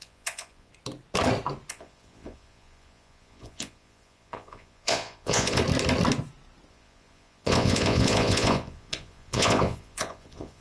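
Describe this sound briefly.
Industrial embroidery sewing machine stitching in bursts of rapid, even ticking.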